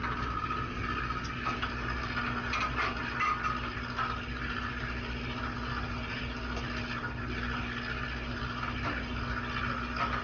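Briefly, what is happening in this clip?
Fishing boat's engine running with a steady low hum, under a wash of sea noise and a few light clicks.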